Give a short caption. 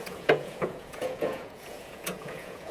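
Metal skewers and the frame of a wheel-shaped drum rotisserie barbecue clinking and knocking as a flattened chicken is fixed onto a skewer by hand: a run of irregular clicks.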